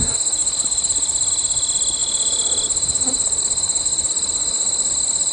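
Outdoor insect chorus: a steady, fast-pulsing high-pitched trill, with a second, lower trill that fades about halfway through.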